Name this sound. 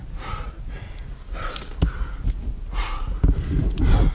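breathing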